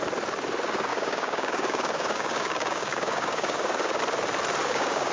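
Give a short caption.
Helicopter hovering and manoeuvring low close by, its rotor and engine noise loud and steady.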